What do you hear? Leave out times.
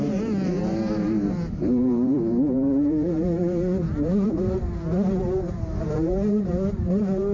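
Two-stroke 85 cc motocross bike engine, heard up close from the rider's helmet, revving hard and dropping back over and over, its pitch rising and falling through the whole stretch.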